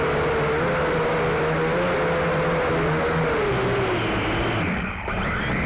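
Akaso X5C toy quadcopter's motors and propellers whining in flight, the pitch wavering up and down. The sound dips briefly about five seconds in.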